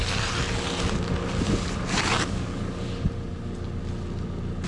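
An engine idles steadily under wind noise on the microphone. Plastic bale wrap rustles as it is pulled back, and there is a short, close sniff at the straw about two seconds in.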